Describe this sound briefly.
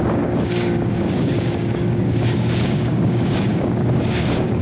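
Outboard motor of a small wooden fishing boat running steadily under way through rough sea.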